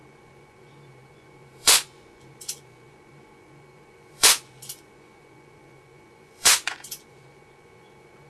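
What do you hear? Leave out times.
Walther CP88 Competition CO2 air pistol firing .177 pellets, shot by shot in double action.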